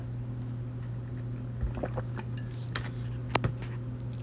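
Tin snips being handled: a few faint metallic clicks and clinks in the second half, one sharper click about three and a half seconds in, over a low steady hum.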